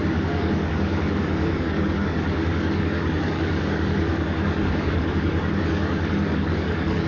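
A steady low hum with a hiss over it, unchanging throughout.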